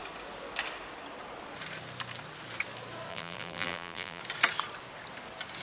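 Deep-frying oil sizzling steadily, with metal tongs clacking against the fryer's wire draining rack a few sharp times as battered fried peppers are lifted out.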